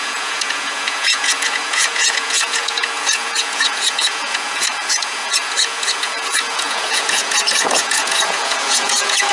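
Hand file scraping in short, irregular strokes across the edge of a hickory handle, rounding off its corners.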